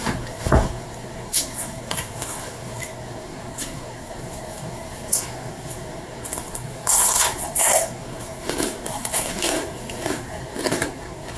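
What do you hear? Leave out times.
Crispy chicharon (fried pork rind) crunched and chewed close to the microphone: scattered sharp crunches.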